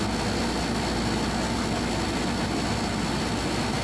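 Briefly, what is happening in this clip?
A steady mechanical hum with a constant high whine over it, unchanging in level.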